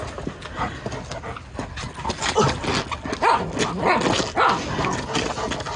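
A dog vocalizing in a few short calls that bend up and down in pitch, the loudest about three seconds in, as it tugs on a ring toy.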